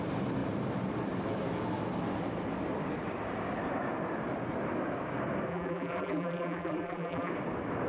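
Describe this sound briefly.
Jet engines of a six-ship formation of twin-engine Sukhoi fighter jets flying overhead, a steady, even rumble that holds at the same level throughout.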